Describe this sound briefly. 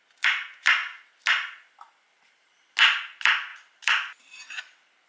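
Plastic food packaging crinkling and rustling as groceries are handled on a kitchen counter.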